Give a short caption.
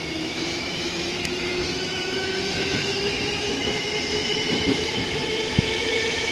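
Inside a Tokyo Metro 05 series subway car gathering speed: the traction motor whine rises slowly in pitch over the steady rumble of wheels on rail, with a few short knocks.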